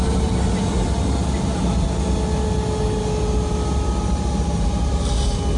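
MD-90's rear-mounted IAE V2525-D5 turbofan heard from inside the cabin beside the nacelle while the airliner taxis at low power: a steady low rumble with a faint whine over it. A short hiss comes about five seconds in.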